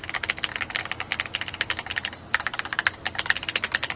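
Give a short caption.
Fast typing on a CIY Tester68 mechanical keyboard with lubed Akko Matcha Green Pro V3 switches, tempest and PE foam mods and XDA keycaps, recorded through an iPad Pro microphone.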